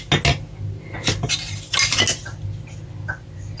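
Light clicks and knocks from a hot glue gun being handled and set down in a porcelain tray, with a sharper clatter about two seconds in, over a faint steady hum.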